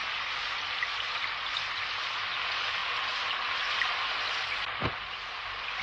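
Steady heavy rain falling, an even hiss that runs on without a break.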